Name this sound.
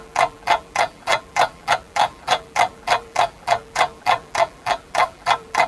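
clock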